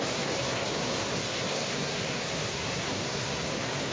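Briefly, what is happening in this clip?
Steady rush of spring water flowing over rocks and small cascades.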